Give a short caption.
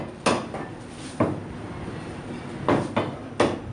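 A meat cleaver chopping on a wooden butcher's block.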